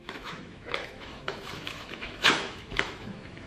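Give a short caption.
A cardboard book mailer being torn open by hand: short, uneven bursts of ripping and crinkling cardboard, several times over. It is a stiff one to open.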